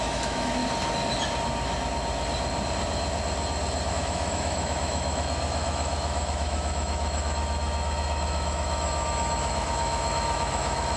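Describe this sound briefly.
Pullman coaches rolling slowly past on the rails, with wheel noise throughout.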